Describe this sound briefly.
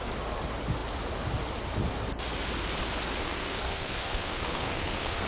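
Fast-flowing stream water rushing over rocks, a steady, even rushing sound.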